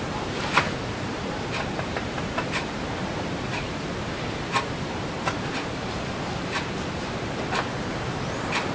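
A clock ticking faintly, about once a second, with a few softer clicks in between.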